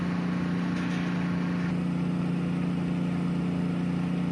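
An engine running steadily at one constant speed, an even low hum that does not change.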